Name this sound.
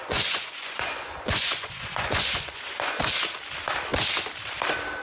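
rifle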